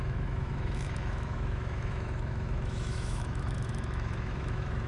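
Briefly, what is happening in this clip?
Steady low rumble of open water around a small kayak.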